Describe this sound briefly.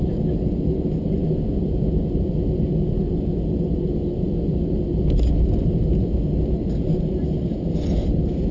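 Airbus A321-200 cabin noise while taxiing: the CFM56 engines running at low taxi thrust, heard from inside the cabin as a steady low hum.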